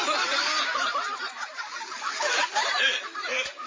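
Several voices laughing and calling out at once, overlapping throughout.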